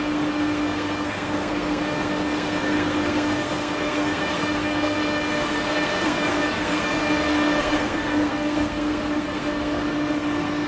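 Renfe Class 112 high-speed electric train in AVLO livery rolling slowly past along the platform: a steady electric hum with thin high whines over the running noise.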